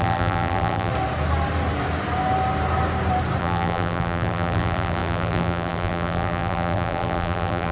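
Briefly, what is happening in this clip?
Car engine running at low speed, a steady low rumble, with voices faintly in the background.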